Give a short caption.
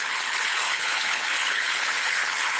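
Theatre audience applauding steadily.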